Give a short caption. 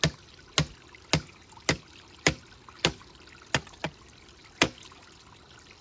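A sickle striking repeatedly into the mud-choked pipe inlet of a spring catchment to knock loose the soil blocking the drinking-water pipe.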